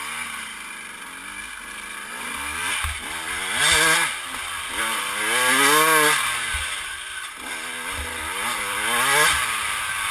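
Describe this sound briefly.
Dirt bike engine revving up and dropping back again and again as the bike is ridden over rough trail and up a steep dirt climb, with short knocks and rattles from the bike over the ground, heard from a helmet-mounted camera.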